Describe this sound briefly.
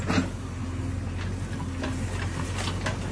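JCB backhoe loader's diesel engine running steadily.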